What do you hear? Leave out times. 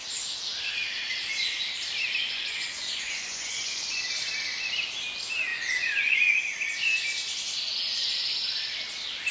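Several songbirds singing and chirping together, their songs overlapping throughout.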